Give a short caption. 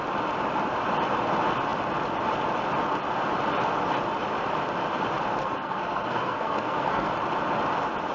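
Steady road noise of a car cruising at highway speed, tyres and wind heard from inside the cabin, an even rush with no change in pace.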